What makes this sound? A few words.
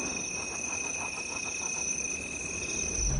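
lion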